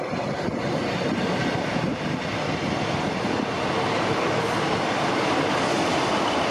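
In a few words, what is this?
diesel train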